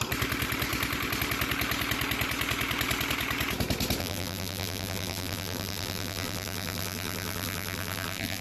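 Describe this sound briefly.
Tubewell engine running with a rapid, even knocking beat.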